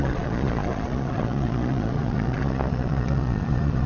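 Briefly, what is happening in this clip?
Turbo Chevrolet Silverado drift truck's engine heard from inside the cab while driving.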